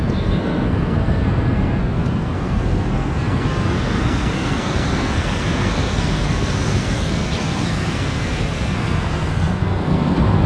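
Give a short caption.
Road traffic on a multi-lane avenue.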